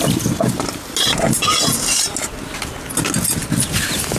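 Metal spatula scraping and clinking against a kadhai and a steel plate in a few irregular strokes, as fried pointed gourd pieces are lifted out of the pan.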